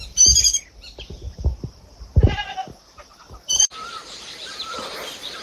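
A bird giving three short, harsh, high-pitched calls, about half a second, two and a half and four seconds in: a parent bird calling near its fledgling at the nest. Faint outdoor background with distant bird chirps after that.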